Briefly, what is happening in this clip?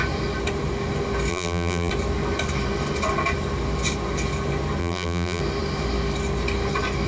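A toddler handling a plastic toy on a carpet: scattered light clicks and rubbing.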